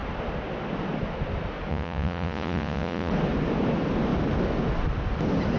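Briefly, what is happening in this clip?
Wind buffeting the microphone over the steady wash of small surf breaking on the beach.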